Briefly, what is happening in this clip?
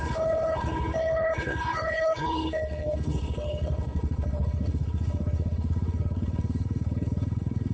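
Motorcycle engine running steadily while riding along a road.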